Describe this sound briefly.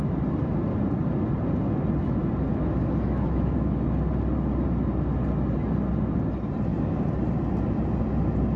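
Steady cabin noise of a Boeing 737 MAX in cruise, heard from inside the cabin: an even low rumble and rush of engines and airflow.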